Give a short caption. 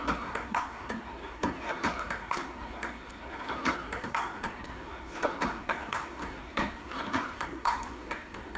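Table tennis practice against an iPong Pro ball-feeding robot: ball launches, bounces on the table and forehand hits with a Stiga Pro Carbon paddle make a steady stream of sharp, light clicks in a regular rhythm.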